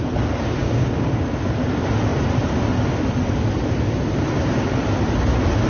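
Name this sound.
wind and rain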